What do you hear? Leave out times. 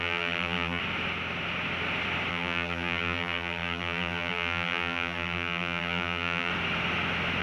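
Steady drone of a small plane in cruising flight, heard from inside the cabin: a constant low engine hum under an even rushing hiss.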